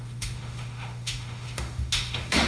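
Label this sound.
puppy paw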